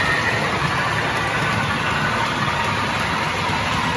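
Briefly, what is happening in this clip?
Class 47 diesel engine sound played through the small speaker of a sound-fitted model locomotive's Loksound V5 decoder, running steadily, mixed with the rolling rumble of the model coaches' wheels on the track.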